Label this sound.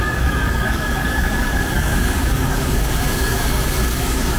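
train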